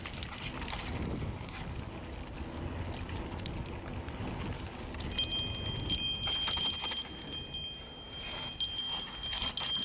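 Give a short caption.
Mountain bike riding down a dirt singletrack: the tyres roll over dirt and the frame and parts rattle, with many small knocks, under a continuous rumble.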